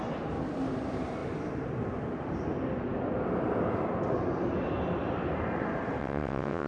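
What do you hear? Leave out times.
Indistinct chatter of other visitors over the steady background hum of a large exhibition hall.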